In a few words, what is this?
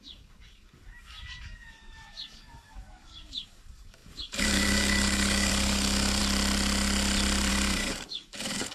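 machine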